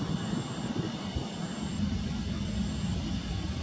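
Airbus A320 climbing out after take-off, its jet engines a steady low rumble.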